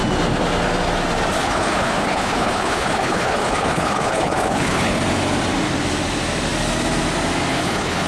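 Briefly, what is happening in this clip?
A Mercedes-Benz Arocs 8x8 tipper truck's diesel engine running as the truck drives off-road.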